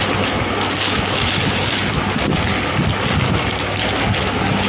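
Clear plastic wrapping crinkling and rustling in short, irregular crackles as it is handled, over a steady low hum.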